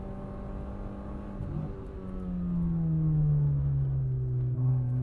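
Fiat Punto 1.2's four-cylinder petrol engine heard from inside the cabin. It holds steady revs, breaks off briefly about one and a half seconds in, then its note falls gradually as the car slows for a chicane.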